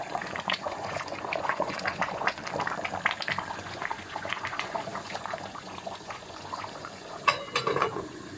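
Chicken stewing in tomato sauce bubbles and pops at a simmer in a metal pot. Near the end a metal lid is set on the pot with a sharp clank that rings briefly.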